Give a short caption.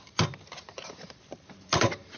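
A plastic door sill plate being pried up, its retaining clips letting go one by one with sharp snaps: about six.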